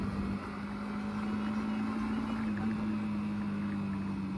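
Yamaha MT-15's single-cylinder 155 cc engine running steadily in third gear while cruising at about 50 km/h, its note rising slightly about three seconds in.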